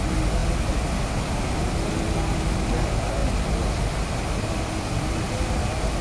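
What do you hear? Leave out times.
Steady, even rushing noise of water.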